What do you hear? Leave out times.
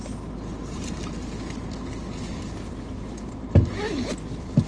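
Automatic car wash heard from inside the car cabin: water spray hitting the windscreen and bodywork as a steady hiss, with a few sharp knocks.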